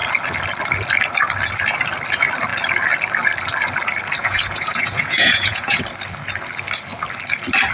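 Curry simmering in a frying pan: a steady patter of small bubbling pops. A couple of louder clunks and splashes come about halfway through and near the end, as brinjal pieces drop in and a wooden spatula stirs.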